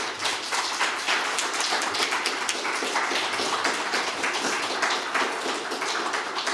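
Audience applauding: many hands clapping at once, sustained and steady, easing slightly near the end.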